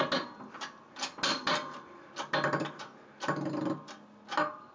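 A shop press being worked by hand to press a ball bearing onto an electric motor's shaft, pushing on the inner race through a socket: a run of irregular metallic clicks and knocks from the press and the parts as the bearing is driven down to seat.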